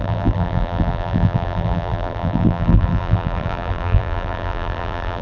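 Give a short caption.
Heavy diesel truck engine idling steadily.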